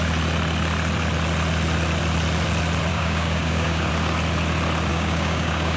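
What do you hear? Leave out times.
Single-engine high-wing propeller plane's piston engine idling steadily on the ground, propeller turning.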